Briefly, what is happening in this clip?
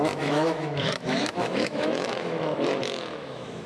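Tuned Mercedes-AMG CLS 63 (C218) twin-turbo V8 with a Fi valved exhaust accelerating hard, its pitch sweeping up several times as it revs through the gears.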